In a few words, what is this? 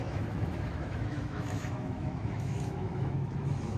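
race car engine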